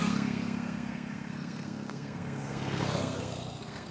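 Motor vehicles passing close by on the road. One engine is loudest at the start and fades away, and a second one swells and passes about two and a half seconds in.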